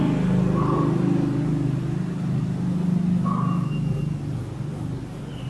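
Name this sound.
vehicle engine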